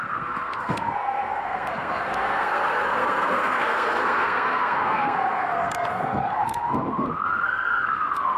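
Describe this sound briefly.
A wailing siren.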